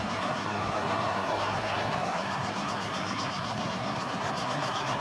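Small tour helicopter idling on the ground with its main rotor turning, a steady engine and rotor hum heard from a distance.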